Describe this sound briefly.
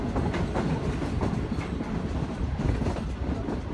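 Pakistan Railways Shalimar Express passenger coach running along the track: a steady rumble with the clickety-clack of its wheels over the rail joints, heard from an open coach window.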